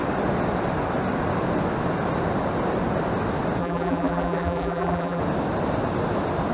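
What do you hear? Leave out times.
Steady, even rush of a fast mountain stream.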